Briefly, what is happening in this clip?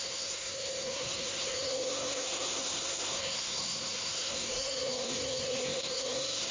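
Bagless upright vacuum cleaner running on carpet: a steady motor whine under a rushing hiss that swells and fades as it is pushed back and forth.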